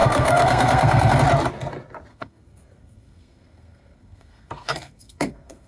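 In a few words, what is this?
sewing machine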